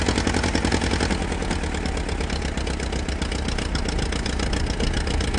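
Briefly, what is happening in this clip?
David Brown VIG1 aircraft tug's engine running steadily at idle.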